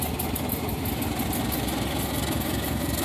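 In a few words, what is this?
locomotive engine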